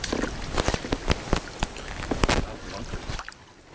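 A fish thrashing in a landing net at the side of a canoe: irregular splashes and sharp knocks that stop about three and a half seconds in.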